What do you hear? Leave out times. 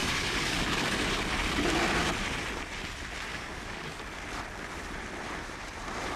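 Snow shovels scraping and pushing snow across lake ice in long noisy swells, with wind on the microphone.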